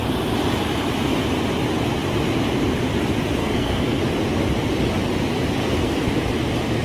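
Surf and churning water where a river meets the sea, a steady even rush of noise with no single wave standing out.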